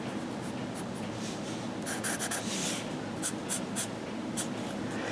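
Felt-tip marker drawing on paper: faint, short scratchy strokes as lines are inked in, most of them from about one and a half seconds in.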